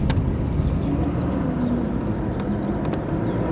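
Steady low outdoor background rumble with a faint wavering hum and a few sharp clicks.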